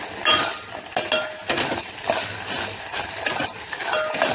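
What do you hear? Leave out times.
Steel spoon stirring and scraping thick kalakand mixture around a steel pan.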